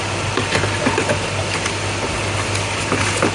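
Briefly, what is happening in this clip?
Handling noise from a handheld meter and its hard plastic carry case: a few light plastic clicks and knocks, with a steady low hum underneath.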